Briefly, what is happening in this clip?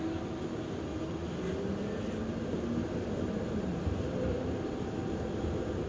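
Toronto streetcar under way.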